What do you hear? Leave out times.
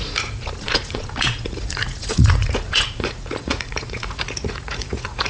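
Close-miked eating of spicy tteokbokki: biting and chewing rice cakes, heard as many short, sharp, irregular mouth clicks and crunches.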